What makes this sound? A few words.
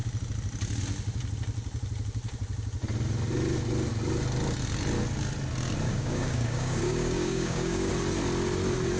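ATV engine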